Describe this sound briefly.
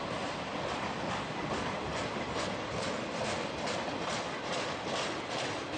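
Freight train rolling past, its cars and wheels making a steady noise on the rails.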